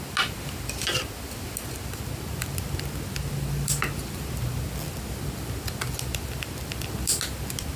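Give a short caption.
Small scissors snipping slices off a stick of lip balm.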